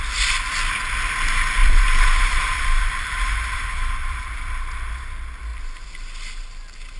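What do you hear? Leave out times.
Skis hissing and scraping over packed snow, with wind rumbling on the pole-mounted GoPro's microphone.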